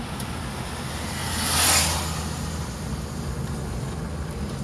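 Steady low road and engine rumble of a car driving, heard from inside the cabin, with a brief rushing whoosh that swells and fades about two seconds in.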